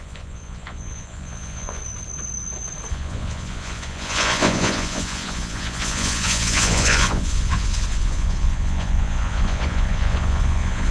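Off-road vehicle engine running as it drives off, its low rumble growing louder, with a loud rushing, rattling burst from about four to seven seconds in.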